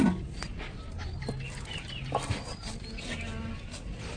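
Chickens clucking softly, a few short calls scattered over a few seconds.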